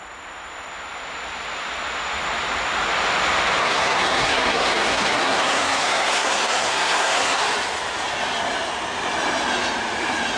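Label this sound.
train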